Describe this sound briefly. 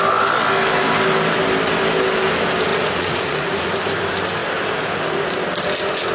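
Road traffic at a city intersection.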